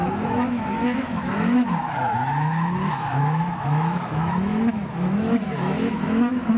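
Turbocharged Mercedes OM605 inline-five diesel in a BMW E30 doing a burnout: the engine revs up and down over and over, quicker toward the end, over the rushing squeal of the spinning tyres.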